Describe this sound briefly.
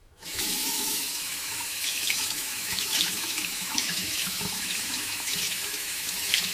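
Tap water running into a sink basin, splashing and bubbling steadily.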